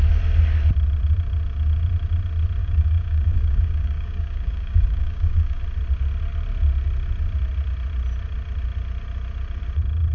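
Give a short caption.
Steady low rumble of a car being driven, the engine and road noise heard from inside the cabin.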